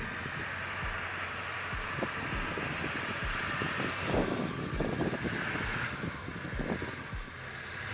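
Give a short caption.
Full-size pickup truck's engine revving while its tyres spin on snow, trying to climb a slope without traction.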